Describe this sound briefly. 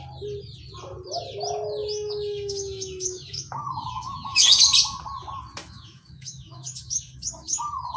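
Javan bush lark (branjangan) singing: a fast, busy run of high chirps and trills.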